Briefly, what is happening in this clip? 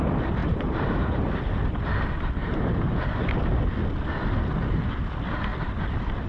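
Wind buffeting a GoPro's microphone on a mountain bike at speed, mixed with the rumble and rattle of the knobby tyres and bike over pavement and dirt trail. A few brief higher-pitched sounds stand out above the steady noise.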